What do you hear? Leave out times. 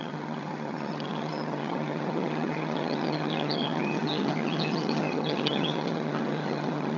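Steady rushing background noise.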